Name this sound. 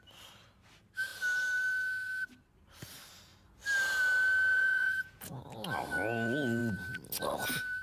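tooth whistle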